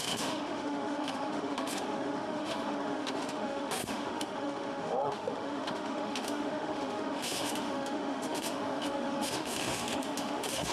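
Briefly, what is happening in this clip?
Stick-welding arc burning a 7018 rod at about 155 amps: a steady buzzing crackle over the welder's hum, with scattered sharp pops.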